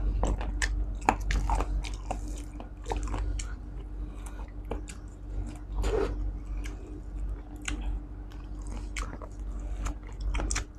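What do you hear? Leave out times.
Close-miked chewing and biting of roast suckling pig (lechon de leche), with many short sharp mouth clicks and smacks throughout; a faint steady hum runs underneath.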